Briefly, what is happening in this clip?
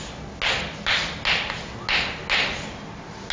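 Chalk writing on a blackboard: about six sharp taps as the chalk strikes the board, each trailing off into a brief scratch of the stroke.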